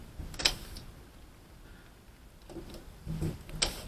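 Two sharp clicks about three seconds apart, the second near the end, against a quiet background.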